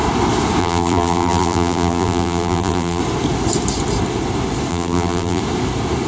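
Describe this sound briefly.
Steady city traffic noise, with a few sharp clicks and metallic clinks now and then as spray-paint cans are picked up, shaken and set down on the table and the painted sheet is handled.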